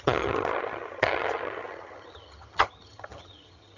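Two loud gunshots about a second apart, each ringing off, then a sharp metallic clank as the single-shot break-action hunting rifle's breech is opened. Birds chirp faintly.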